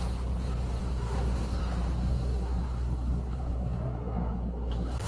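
Steady low hum of a car idling, heard from inside the cabin, with one short click just after the start.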